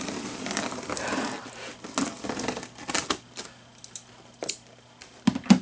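Packing tape being pulled and peeled off a cardboard box, a crackling, tearing rustle, followed by scattered sharp clicks of cardboard and a couple of louder knocks near the end.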